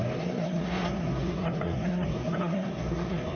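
Steady electrical mains hum, low and buzzy with many overtones, unchanging throughout, with a few light clicks of handling.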